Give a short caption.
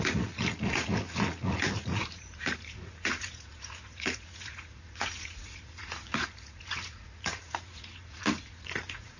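Mayonnaise-dressed macaroni salad being mixed in a plastic basin.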